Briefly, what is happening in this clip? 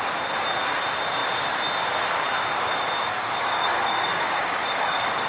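Steady rush of freeway traffic: tyres and engines of passing cars and a semi-trailer truck, with a thin steady high tone running under it.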